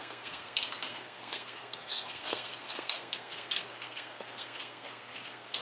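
A ferret playing with a leather belt on a fleece blanket: irregular light rustling, scratching and clicking as it paws, bites and drags the belt, busier from about half a second in.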